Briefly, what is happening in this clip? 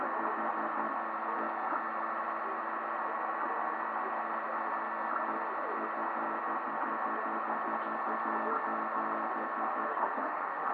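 FDM 3D printer running mid-print: a steady hum with several held tones from its hotend cooling fan and stepper motors.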